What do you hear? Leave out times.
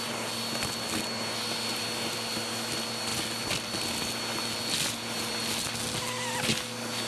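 Vacuum cleaner running with its hose and crevice tool sucking up a pile of dust, lint and small hard debris such as candy and coins from carpet. Steady motor hum and rushing air, with many quick clicks and rattles as the pieces shoot up the hose, and the tone dipping briefly a few times.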